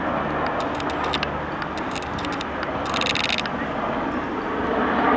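Aerospatiale AS350 single-turbine helicopter flying past overhead, a steady rotor and turbine noise. A run of sharp clicks comes over it in the first half, and a short high-pitched burst a little past the middle.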